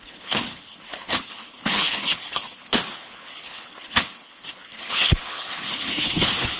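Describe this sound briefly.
Machete chopping through tall dry grass stalks.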